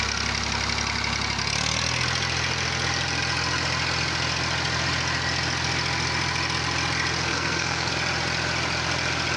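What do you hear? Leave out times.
Massey Ferguson 240 tractor's three-cylinder diesel engine running.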